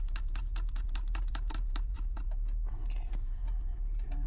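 Rain tapping irregularly on a car's roof, heard from inside the cabin, over a steady low rumble.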